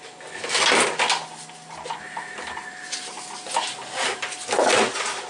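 Metal clunks and scrapes from a milling machine's removed gearbox cover plate, gears still attached, being handled and set down in a pan: a sharp knock at the start, then two longer clattering scrapes, about a second in and near the five-second mark, with small clicks between.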